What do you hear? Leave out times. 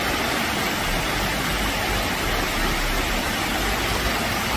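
Shallow rocky stream running in small cascades between boulders: a steady, even rush of water.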